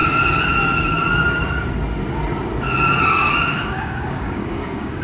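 Car tyres squealing during burnouts: one long squeal of about two seconds, then a shorter one about two and a half seconds in, over a steady low rumble.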